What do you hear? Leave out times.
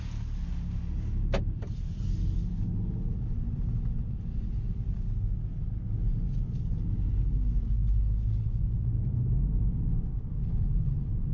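Peugeot 208 1.2 PureTech 100's three-cylinder turbo petrol engine heard from inside the cabin, running at low speed under a steady low rumble of the car on the move.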